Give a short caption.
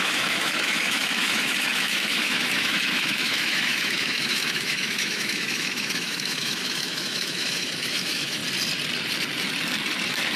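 Battery-powered Trackmaster toy train running on plastic track: a steady motor whir with fine rapid clicking from the wheels and coaches, swelling and fading as it goes around the layout.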